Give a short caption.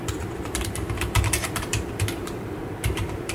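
Continuous typing on a 7sPro keyboard fitted with Yushakobo Fairy silent linear switches and Keychron double-shot PBT keycaps. The keystrokes are soft, muted clicks with low thuds, falling in an uneven stream.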